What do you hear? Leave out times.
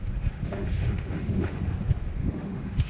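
Steady low rumble of wind on the camera microphone, with water sloshing and splashing against shoreline rocks as a caught fish is grabbed from the water by hand.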